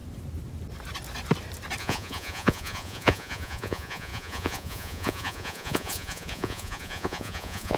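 Small curly-coated dog panting as it climbs a stone-step trail, with irregular sharp footsteps on stone and dry grass starting about a second in.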